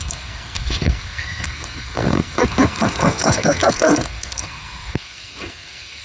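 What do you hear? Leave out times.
Backpack zippers being pulled shut.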